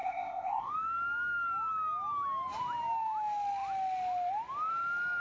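Fire engine siren wailing loudly. Its pitch climbs quickly about half a second in, falls slowly for several seconds, then climbs again near the end. A fainter, faster series of short rising sweeps runs underneath.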